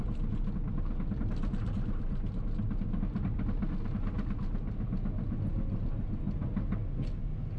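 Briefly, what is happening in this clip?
Cat 963K track loader's diesel engine running steadily under work, with a few sharp metallic clanks from the machine scattered through it.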